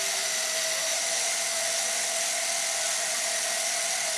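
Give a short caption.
Toy quadcopter's four small electric motors and propellers running in flight: a steady high-pitched whine that hardly changes.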